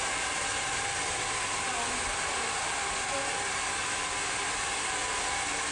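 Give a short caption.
Handheld hair dryer blowing steadily on a customer's hair: an even rush of air with a thin steady whine.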